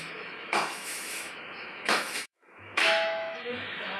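Rubber floor wiper being pushed over wet floor tiles, with two sharp knocks. The sound then cuts out for a moment, and a further knock follows, ringing briefly.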